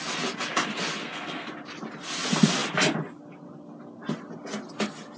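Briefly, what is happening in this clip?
Cardboard scraping and rustling as a heavy boxed appliance is pulled out of a cardboard shipping box.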